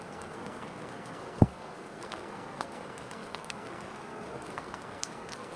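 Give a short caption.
Light rain falling steadily, with scattered individual drops ticking.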